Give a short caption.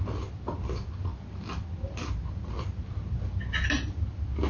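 Close-miked chewing of crunchy breaded chicken nuggets: irregular crisp crunches.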